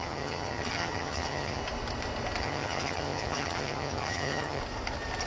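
Golf cart driving along: steady running and rolling noise with a faint high whine through it, and a click about a second in.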